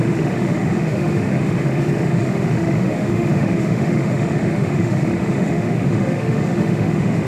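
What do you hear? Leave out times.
Steady cabin noise inside a Boeing 747 descending on approach: an even drone of engines and rushing air, heaviest in the low range.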